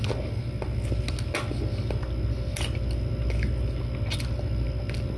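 A man biting into and chewing a soft breakfast sandwich on a cinnamon-roll bun, heard close up: scattered wet mouth clicks and smacks, the sharpest about a second in, over a low steady hum.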